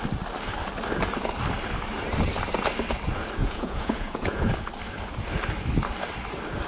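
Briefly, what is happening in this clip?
Wind buffeting the microphone of a camera riding on a mountain bike, with frequent irregular low thumps and short knocks from the bike going over rough trail.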